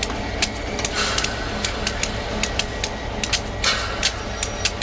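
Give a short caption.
Class 59 locomotive's EMD two-stroke V16 diesel running with a steady low drone as it moves slowly past.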